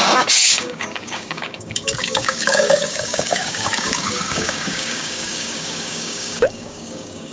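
Sparkling water poured from a plastic bottle into a glass, splashing and fizzing, with the pour stopping abruptly about six and a half seconds in and faint fizzing after it. A short, loud hiss about half a second in, as of the carbonated bottle being opened.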